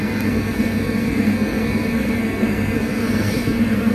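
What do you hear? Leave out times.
Steady low mechanical hum.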